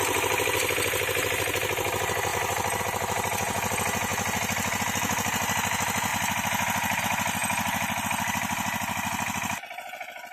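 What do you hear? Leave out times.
KAMCO power tiller's single-cylinder diesel engine running steadily under load as it drags a leveller through a puddled paddy field.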